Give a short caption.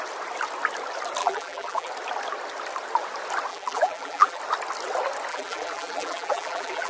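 Shallow creek running over a stony riffle: a steady babble of flowing water full of small splashes and trickles.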